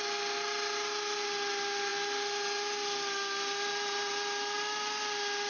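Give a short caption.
Two Makita 18V cordless hammer drill-drivers (BHP458 and BHP459) running together, drilling into a concrete block. Their motors give a steady whine at two pitches over a grinding noise.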